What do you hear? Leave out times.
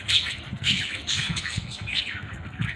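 A flock of budgerigars chattering with overlapping chirps and squawks, with wings fluttering as birds hop and fly between perches.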